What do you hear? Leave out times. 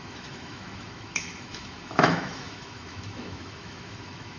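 Handling noises from a cordless rebar tying tool and its plastic case: a few sharp clicks and knocks.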